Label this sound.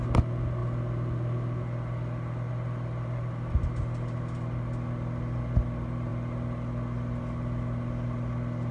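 microwave oven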